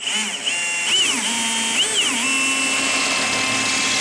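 Cordless drill boring a hole with a bit just over a quarter inch through the side panel of a snowblower. The motor whine rises and falls several times as the trigger is feathered to start the bit on its mark. After about two and a half seconds it holds a steady speed as the bit cuts through.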